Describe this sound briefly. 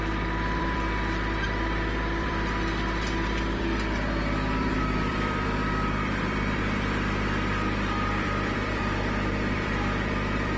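Compact diesel tractor engine running steadily while the tractor is driven across a field, with a steady faint whine over the engine note.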